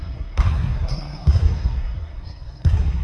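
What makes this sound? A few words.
basketball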